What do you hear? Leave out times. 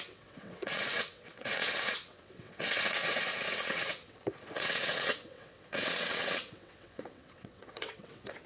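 Stick-welding arc powered by three 12-volt deep-cycle batteries in series (36 volts) through jumper cables, burning a 7014 rod.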